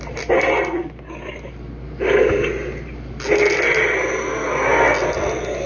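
The plastic action mechanism of an Indominus Rex toy figure scraping and grinding as it is worked by hand, in three bursts, the last and longest from about three and a half seconds. The grinding noise is the toy's fault that its owner points out.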